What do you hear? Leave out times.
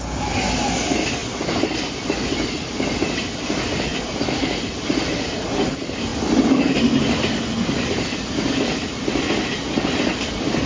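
Venice Simplon-Orient-Express passenger train, hauled by two FS E402 electric locomotives, passing close at speed.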